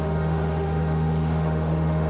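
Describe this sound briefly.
Cessna 172M's four-cylinder Lycoming O-320 engine and propeller droning steadily at low power, heard from inside the cabin as the plane rolls on the ground.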